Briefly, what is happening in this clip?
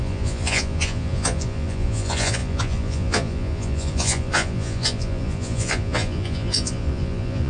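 Tarot cards being shuffled and handled by hand: faint, irregular soft clicks and flicks of card stock over a low steady hum.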